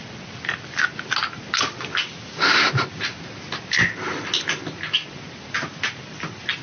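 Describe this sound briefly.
Silver fox moving about and eating a treat: irregular sharp clicks of its claws on a wooden floor mixed with chewing.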